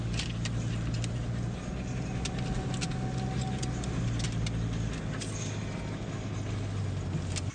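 Car cabin noise as the car drives: a steady low engine and road hum, with scattered light taps of rain on the car. The hum cuts off suddenly near the end.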